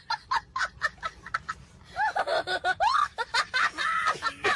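Someone laughing hard: rapid short high bursts at first, then longer squealing stretches that rise and fall in pitch.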